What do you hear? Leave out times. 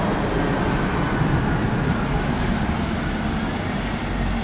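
Road traffic on a city street: cars and buses going by.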